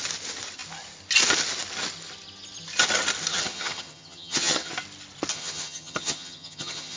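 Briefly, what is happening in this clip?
A shovel digging into forest soil through dry leaf litter, grass and roots.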